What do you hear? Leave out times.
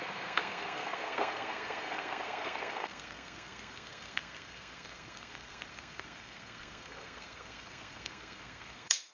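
City bus running at a stop, a steady rush of engine and air noise with scattered small clicks.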